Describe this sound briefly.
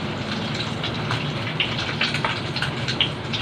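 Spring rolls deep-frying in hot oil in a pan: a steady sizzle with crackles, and sharp clicks of metal tongs against the pan.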